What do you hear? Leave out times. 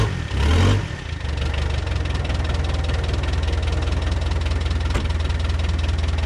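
Mitsubishi 4D55T 2.3-litre turbodiesel four-cylinder running cold just after start-up, knocking and misfiring a little because of air in the fuel lines from leaking injectors.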